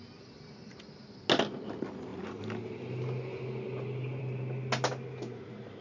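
A loud sharp knock about one and a half seconds in as the stack of shrink-wrapped card boxes is lifted off the table, then a steady low hum for about three seconds, and two quick clacks close together near the end: a marker pen dropping onto the table.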